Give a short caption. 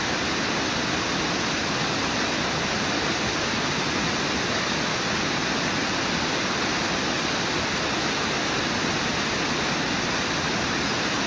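A low waterfall and its whitewater rapids rushing in a steady, unbroken roar of falling water.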